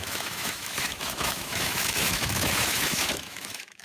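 Clear plastic packaging bag crinkling and rustling as it is handled, a dense crackle that dies away about three and a half seconds in.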